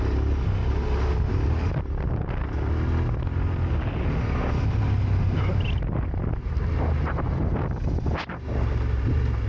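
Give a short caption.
Yamaha Ténéré 700 parallel-twin motorcycle engine under way off-road.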